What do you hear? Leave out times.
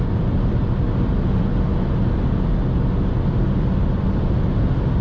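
Cabin sound of a 2006 BMW 118i's 2.0-litre four-cylinder petrol engine droning at high revs at about 200 km/h, under steady wind and tyre noise.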